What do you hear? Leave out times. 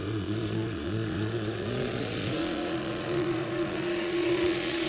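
Modified square-body Chevrolet pickup pull truck's engine at full throttle, pulling a weight-transfer sled down the track.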